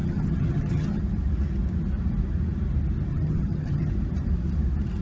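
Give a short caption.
Steady low rumble of running machinery, unchanging throughout.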